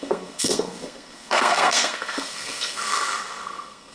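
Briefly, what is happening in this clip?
Glass bottles clinking and knocking while a corkscrew is worked into the cork of a wine bottle: a series of sharp clinks.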